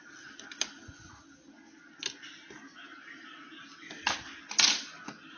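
Sharp metal clicks and taps from handling lock-picking tools against a euro cylinder lock: a few single clicks, with the loudest cluster about four and a half seconds in.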